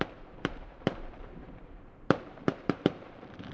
New year fireworks
explosion, firework